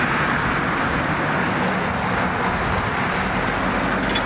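Road traffic passing close by: lorries and cars going past with a steady mix of engine and tyre noise.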